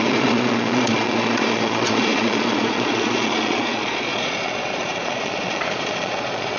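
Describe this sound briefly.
Fedders 7500 BTU window air conditioner running on high fan, its Rotorex compressor humming steadily along with the fan's airflow.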